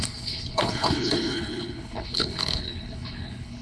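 A few faint, sharp clicks spread through a quiet stretch: small handling sounds of fingers on a sewing machine's needle and presser-foot area.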